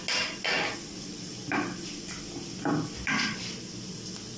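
Wooden spatula knocking and scraping against a nonstick frying pan while stirring vegetables sautéing in butter. About six quick strokes come in the first three and a half seconds, then only a faint sizzle.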